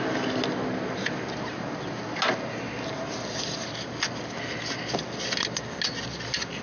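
Sharp metal clicks and clinks of a socket being fitted onto the output-terminal nut of a Honda Accord alternator while testing its size: a few single clicks, then quicker clinking near the end.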